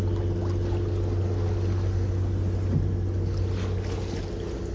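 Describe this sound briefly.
Boat engine running at a steady speed, a constant low drone.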